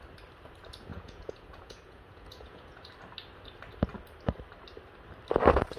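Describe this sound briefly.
French bulldog puppy eating dry kibble from a plastic bowl.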